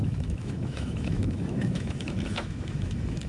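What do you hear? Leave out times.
Steady low rumble of wind buffeting a camcorder microphone, with irregular sharp knocks of running footfalls on pavement.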